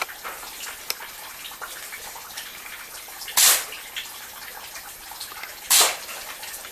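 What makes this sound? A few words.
air rifle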